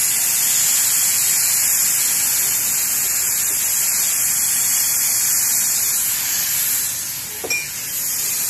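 Dental suction hissing steadily as air is drawn through the suction tip held at the patient's mouth, with a short dip and a small click about seven seconds in.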